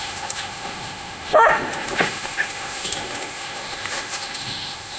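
Herding-dog puppy giving one short, sharp bark at the cattle it is working, about one and a half seconds in, with a much fainter yelp half a second later.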